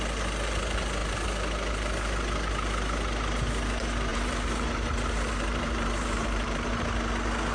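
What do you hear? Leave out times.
Volkswagen Passat estate's engine idling steadily.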